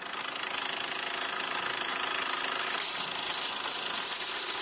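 A small machine running with a steady, fast rattle, fading in just after the start and holding even.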